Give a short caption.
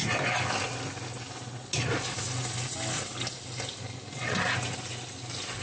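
Spaghetti being stirred and tossed in a thick cream sauce in a wide pan: wet squelching with scattered clicks of the utensil against the pan, over a steady low hum.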